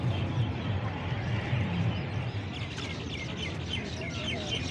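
A chorus of many small birds chirping and twittering, with short rapid calls overlapping and getting busier about three seconds in, over a low background rumble.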